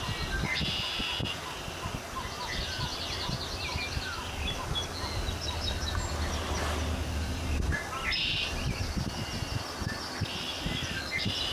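Small songbirds singing in the background: several overlapping chirps and rapid high trills, over a low rumble of outdoor noise.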